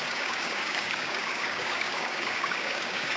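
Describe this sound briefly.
Shallow stream running over rocks, close by: a steady, even rush of water.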